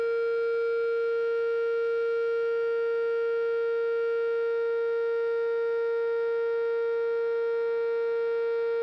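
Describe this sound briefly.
Outdoor tornado warning siren sounding loudly, warning that a tornado or funnel cloud has been spotted nearby. It holds one steady pitch.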